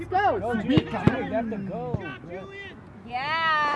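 Indistinct shouts and calls from several voices at a soccer match, with two sharp knocks about a second in and one long drawn-out call near the end.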